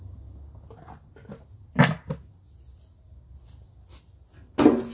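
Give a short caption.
Scattered knocks and thuds of wooden beekeeping gear being carried, set down and handled beside a hive.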